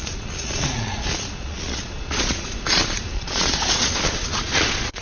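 Footsteps crunching and rustling through dry fallen leaves, uneven steps about one every half second to a second.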